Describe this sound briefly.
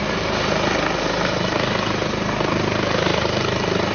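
Helicopter running on a superyacht's helideck, its engines and rotor giving a steady low hum with a thin, high, steady whine above it.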